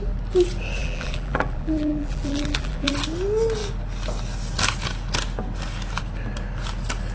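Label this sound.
parchment paper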